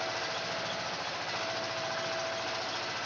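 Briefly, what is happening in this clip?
Inboard engine of a small wooden fishing boat running loudly and steadily under way.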